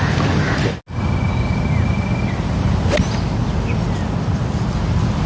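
A golf club striking the ball on a fairway approach shot: a single sharp crack about three seconds in, over a quiet outdoor background.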